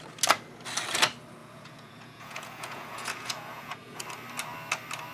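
Sony SLV-595HF VCR's cassette loading mechanism: a few plastic clacks at the cassette door, then a small motor whirring with a run of clicks as the mechanism moves.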